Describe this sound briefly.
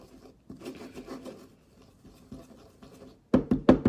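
A spoon stirring a thick, sticky flour-and-lotion paste in a small bowl.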